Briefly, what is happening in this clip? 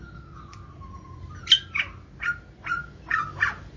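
White-rumped shama singing.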